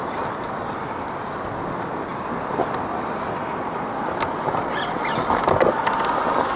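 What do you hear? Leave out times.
Electric motor and gear drivetrain of an RC rock crawler whining, its pitch rising and falling with the throttle, over a steady noise bed, with a few sharp knocks.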